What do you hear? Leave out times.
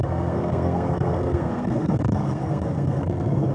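Chevrolet Camaro SS 1LE's 6.2-litre LT1 V8, heard from inside the cabin, pulling at around 3,500–4,000 rpm on part throttle through a series of corners.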